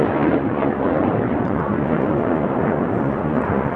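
Red Arrows' BAE Hawk jets flying in display formation: a steady rushing jet noise.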